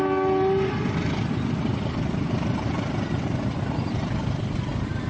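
A diesel locomotive's multi-tone horn sounds a long blast, the Semboyan 35 signal, ending about half a second in. After it, a steady low rumble of the train running on.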